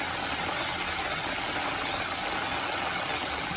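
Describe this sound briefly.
Steady noise of a vehicle driving through heavy rain, heard from inside: engine running, tyres on a wet road and rain hitting the windshield.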